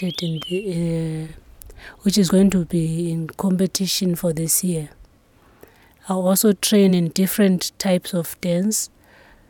Lupane, Zimbabwe - “I like to develop something from nothing…”
We are sitting with Thembi in the shade of her new home, while a merciless midday-sun is burning over the quiet Lupane bush-land… our brief recording is a follow up on a longer interview, we recorded almost exactly a year ago, 29 Oct 2012, when Thembi was still based at Amakhosi Cultural Centre. “I like to develop something from nothing…” she tells us looking at her present homestead and the work she imagines to do here. She wants to continue sharing her skills and knowledge of the African dances with the women and children in this rural district of Zimbabwe, beginning with the pupils in local Primary Schools. Her aim is to set up a cultural centre here in the bush of Lupane…
October 2013